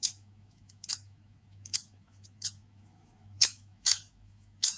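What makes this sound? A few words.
fidget toy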